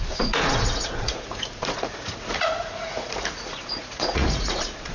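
A few knocks and thumps from a prehung exterior door and its jamb being shifted and pressed into place in the rough opening; the loudest come about half a second in and near the end, with a brief ringing tone after a knock near the middle.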